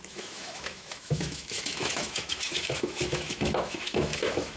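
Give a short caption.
A run of light clicks and taps.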